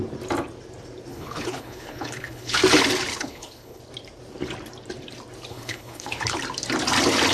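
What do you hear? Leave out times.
Sponge soaked in dish soap mix squeezed by hand: sudsy water gushes out in about five bursts.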